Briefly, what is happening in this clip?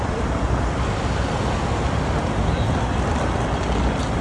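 Steady city road traffic: cars and buses running past on a wide street.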